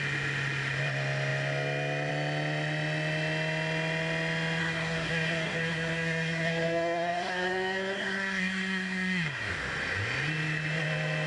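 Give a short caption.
Yamaha YZF-R6's inline-four engine running at road speed, its pitch climbing slowly in several long pulls and dropping back between them.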